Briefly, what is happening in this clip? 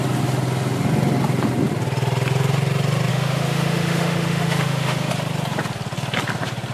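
Motorcycle engine running steadily while riding over a rough, rocky dirt trail.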